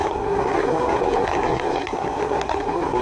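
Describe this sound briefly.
Road bicycle rolling at race speed in a pack: steady tyre-on-pavement and wind noise picked up by a handlebar-mounted GoPro, with a wavering hum that rises and falls slightly.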